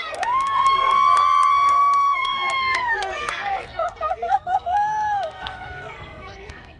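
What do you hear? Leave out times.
Spectators yelling and cheering during a youth baseball play, several voices overlapping in long drawn-out shouts.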